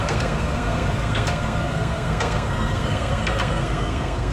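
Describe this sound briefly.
Acer AGS-1224AHD hydraulic surface grinder running under power.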